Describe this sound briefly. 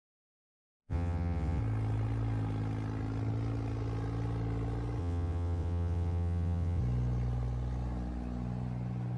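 Diesel tractor engine running.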